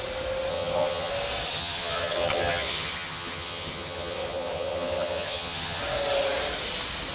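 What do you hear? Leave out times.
Electric ducted fan of a Funjet Ultra RC jet (a 70 mm, 11-blade impeller on a 4S battery) whining in flight.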